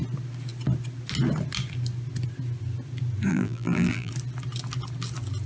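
Light clicks and taps of small screws, a nylock nut and carbon-fibre frame plates handled by hand, with one sharp click just under a second in and a few more soon after.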